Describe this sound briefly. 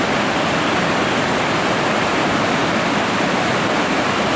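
Shallow rocky stream rushing over stones and small rapids, a steady, unbroken rush of water.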